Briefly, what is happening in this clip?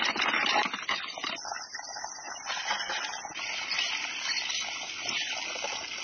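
Wooden poles being handled and fitted into a frame.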